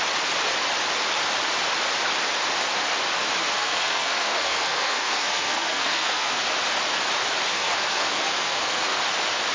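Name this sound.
creek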